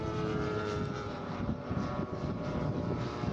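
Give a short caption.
Engines of large-scale radio-controlled P-47 Thunderbolt model aircraft running at high power on the takeoff run and in flight. Their pitch rises and falls as the models pass.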